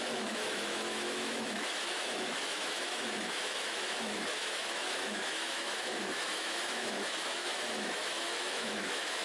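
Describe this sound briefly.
Holden V8 in a ride-on lawn mower revving hard, its pitch rising and falling over and over, during a tyre burnout with the rear tyres spinning and squealing on concrete.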